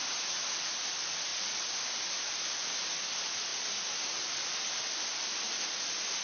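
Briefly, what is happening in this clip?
Man-made waterfall pouring over artificial rock into a pool: a loud, steady rush of falling water, with faint passing voices now and then.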